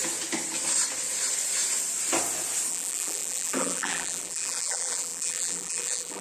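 Metal spatula stirring and scraping thick onion masala, with turmeric just added, around a steel kadhai, clinking against the pan again and again. A faint sizzle of the masala frying runs underneath.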